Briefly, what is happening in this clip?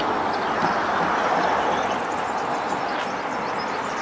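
Street traffic at a roundabout: a steady hiss of cars and tyres going by.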